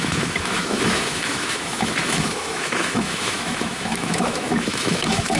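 Footsteps pushing through dry underbrush and fallen leaves: irregular crunching and rustling, with a few sharper snaps about four and a half seconds in.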